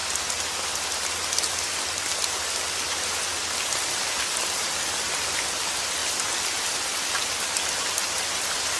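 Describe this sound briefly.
Steady, even rain falling, with scattered louder individual drops ticking now and then.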